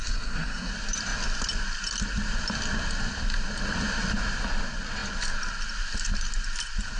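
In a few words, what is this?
wind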